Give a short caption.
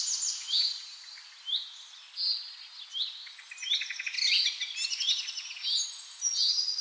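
Songbirds singing: a continuous run of high chirps and rapid trills.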